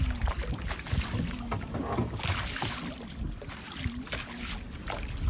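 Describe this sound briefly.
Wind rumbling on the microphone over choppy sea water sloshing against a small fishing boat, with a few sharp knocks.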